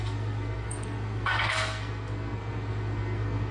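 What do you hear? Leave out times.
Steel bolts, washers and nuts clinking against the steel frame of a 20-ton H-frame shop press as they are fitted and threaded on by hand, in several short bursts of light metallic clicks over a steady low hum.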